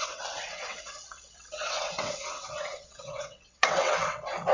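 A long metal spoon stirring thick, wet chicken curry with yogurt in an aluminium karahi: irregular wet stirring sounds with the spoon scraping against the pot, pausing briefly and starting again sharply about four seconds in.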